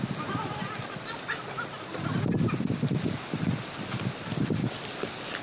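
Footsteps and the rustle of leaves and brush as a hiker walks through forest undergrowth on a trail: irregular soft thuds, most of them in the second half.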